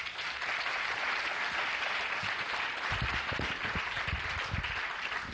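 Audience applauding, a dense patter of many hands clapping that starts suddenly and begins to thin near the end. Partway through come a few low thumps from the microphone being handled.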